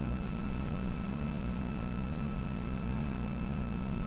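Steady background hum and hiss on the recording, with a low hum and a few faint steady high whine tones, unbroken throughout.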